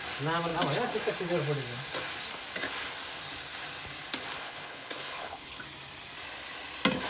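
Chicken curry sizzling in a black iron kadhai over a wood fire while a spoon stirs it, with scattered scrapes and taps of the spoon against the pan. A brief voice is heard about half a second in, the sizzle thins a little after five seconds, and a sharp clink comes near the end.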